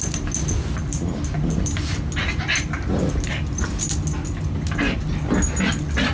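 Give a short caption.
Small dogs play-fighting on a bed: short, scattered dog sounds and scuffling in irregular bursts.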